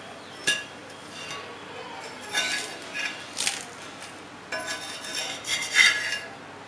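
Steel spatula scraping and clicking against a black iron dosa tawa as a crisp roast dosa is lifted and folded. There is a sharp tap about half a second in, then two stretches of scraping and clinking, the second the loudest.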